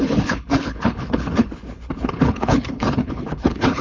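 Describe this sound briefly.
Rustling and clicking of a coil of clear plastic hose and a plastic catch container being handled under a car.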